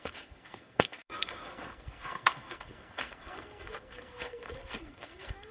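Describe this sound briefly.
Footsteps and scuffs on gritty desert ground, with scattered small knocks and clicks.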